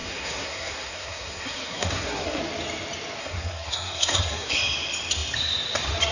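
Badminton play on an indoor court: several sharp racket strikes on the shuttlecock, with footfalls thudding on the court floor and short high shoe squeaks in the middle.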